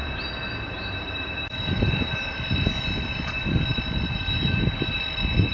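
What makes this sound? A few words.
whine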